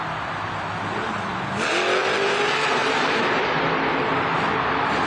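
Monster truck's supercharged V8 running, then revving up sharply about one and a half seconds in and holding high revs as the truck pivots up on its sidewall.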